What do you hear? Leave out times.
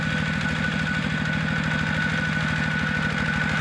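Single-cylinder diesel engine of a Kubota walking tractor chugging steadily while it plows wet soil, with a steady high-pitched whine.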